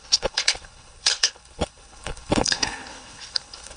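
3D-printed plastic parts clicking and scraping as a tight-fitting motor bracket is pushed into the robot's body shell: two pairs of sharp clicks in the first second and a half, then softer scraping and a few light ticks.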